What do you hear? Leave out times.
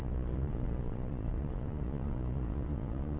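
ProStar semi-truck driving at steady speed on the highway, heard from the cab: a steady engine and road drone.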